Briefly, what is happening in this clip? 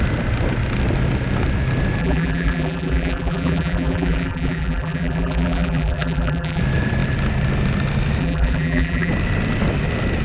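Motorcycle engine running at road speed on a wet road, its pitch slowly rising and falling with speed, under steady wind rush on the microphone.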